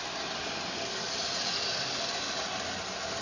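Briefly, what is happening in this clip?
Small electric motor of a Lionel rail inspection motor unit running steadily, whirring as it pulls a passenger car around three-rail O-gauge track, with a faint hum beneath.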